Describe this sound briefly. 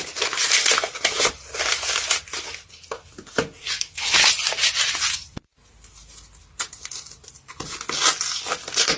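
A handmade paper candy-bar wrapper being torn open and crinkled by hand, in short, irregular bursts of ripping and rustling with brief pauses between them.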